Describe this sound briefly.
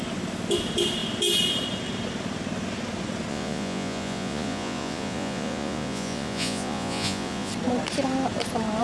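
Vehicle horns on a nearby road tooting in short blasts, about five in all.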